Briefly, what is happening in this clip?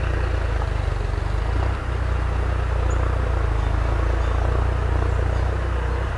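An engine running steadily at low revs, a constant low hum.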